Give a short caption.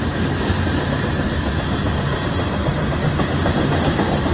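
Mid-train freight cars, covered hoppers and tank cars, rolling steadily past, their steel wheels running on the rails.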